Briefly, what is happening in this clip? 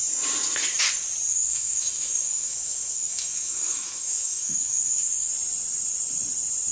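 A steady high-pitched hiss.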